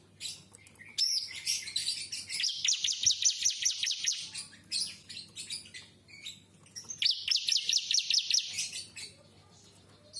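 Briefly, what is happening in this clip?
Caged prinia (prenjak) singing loud, rapid trilled phrases.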